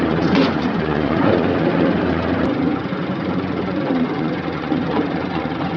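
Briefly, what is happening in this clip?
Diesel excavator engine running steadily close by.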